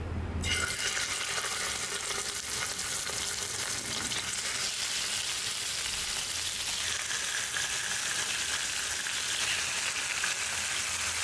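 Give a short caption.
Cubes of raw beef go into hot oil in a nonstick frying pan.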